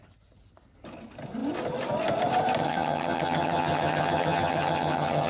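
Electric sewing machine starting up about half a second in, its motor whine rising as it speeds up, then running steadily with a rapid even needle stroke as it stitches a seam through fabric, and slowing to a stop near the end.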